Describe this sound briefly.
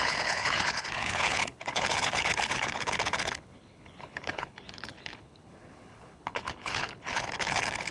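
.22 LR rimfire cartridges rattling and clicking against each other inside the hopper of a handheld magazine loader as it is tilted and shaken to line the rounds up and drop them into the magazine.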